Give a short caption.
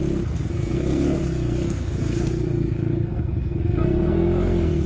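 Dirt bike engine revving up and down repeatedly, its pitch rising and falling over and over as the throttle is worked.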